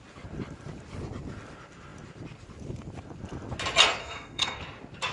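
Footsteps swishing through grass, then three loud panting breaths about three and a half seconds in.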